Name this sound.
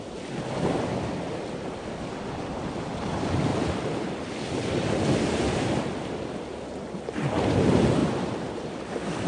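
ocean waves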